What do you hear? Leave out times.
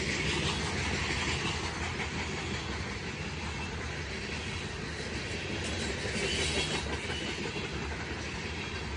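Freight train of covered grain hopper cars rolling past at speed: a steady, loud rumble of steel wheels on the rails, with a few sharp clicks.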